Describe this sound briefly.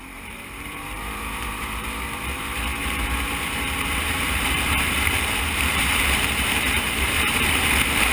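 Side-by-side UTV engine heard from the driver's seat, crawling along a rough trail with the revs rising and falling.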